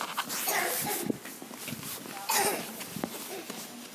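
A person's short cough-like burst about two and a half seconds in, among brief bits of voice and a couple of sharp knocks.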